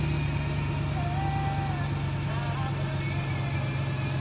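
Mercedes C63 AMG's 6.2-litre V8 running steadily at a raised cold-start idle, heard from the open engine bay.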